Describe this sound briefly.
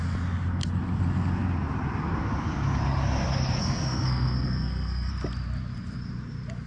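A motor hums steadily.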